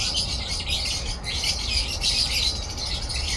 Soundscapes > Nature
Birds Squawking
Several birds chirping at once recorded on my phone microphone the OnePlus 12R
chirping, singing, bird